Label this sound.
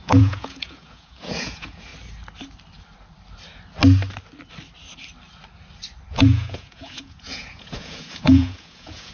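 axe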